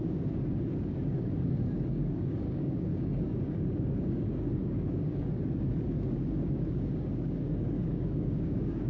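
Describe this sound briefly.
Steady low rumble of an Airbus A321's jet engines and rushing air, heard inside the passenger cabin during the climb after takeoff.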